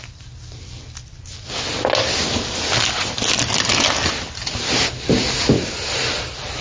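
Small clear plastic parts bag and paper rustling and crinkling as small parts are handled, with a sharp snap about one and a half seconds in; the sound stops abruptly near the end.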